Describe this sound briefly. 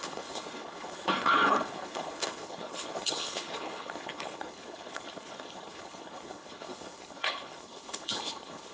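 A cauldron of meat broth cooking with a steady bubbling hiss. About ten sharp knocks and clinks of utensils are scattered through it.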